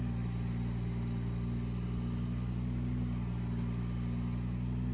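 Kubota KX018-4 mini excavator's three-cylinder diesel running steadily while the boom and dipper arm are worked, with one sharp clank near the end.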